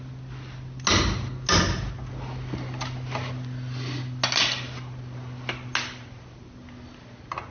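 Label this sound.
impact wrench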